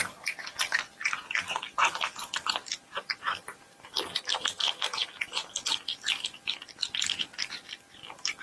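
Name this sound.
cat eating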